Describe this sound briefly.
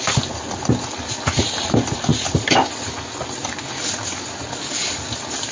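Scattered knocks and taps of a wooden rolling pin rolling puri dough on a wooden board, with dough being handled.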